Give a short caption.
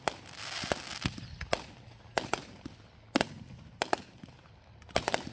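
Fireworks display: aerial shells launching and bursting in a rapid, irregular string of sharp bangs.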